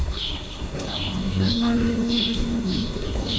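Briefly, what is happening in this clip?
A small bird calling over and over.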